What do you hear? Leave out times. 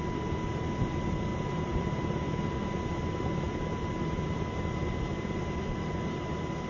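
Steady aircraft engine noise with a constant high-pitched whine, unchanging throughout.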